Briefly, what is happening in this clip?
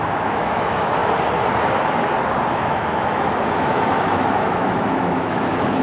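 Diesel locomotive running at low speed with a steady engine hum.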